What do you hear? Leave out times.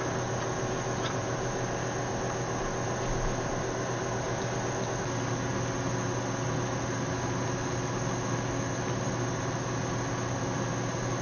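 A steady high-pitched chorus of crickets or similar insects.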